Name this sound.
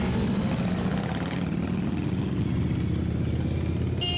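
motorcycle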